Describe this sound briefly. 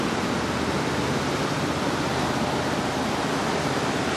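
Steady rushing noise of wind buffeting the microphone over street traffic, with no siren.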